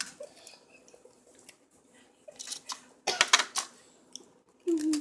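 Aluminium foil on a baking sheet crinkling and rustling as cookies are picked off it, in scattered short crackles with the loudest cluster about three and a half seconds in. A short hum of a child's voice near the end.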